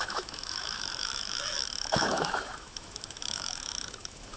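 Water lapping against a small boat on a lake, with a splash about two seconds in.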